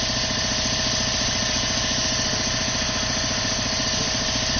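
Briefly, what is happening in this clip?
Gravity-fed PointZero airbrush spraying acrylic paint: a steady hiss of air through the nozzle with a steady hum underneath.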